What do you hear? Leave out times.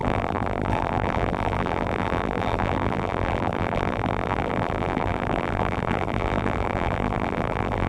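ETR 1000 Frecciarossa high-speed electric train rolling slowly out of the station, a steady rumble with irregular wheel clicks over the track joints.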